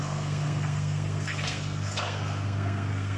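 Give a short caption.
Soil crusher and its feed belt conveyors running.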